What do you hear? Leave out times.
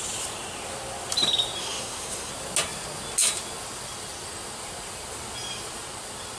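Honey bees buzzing around an open hive.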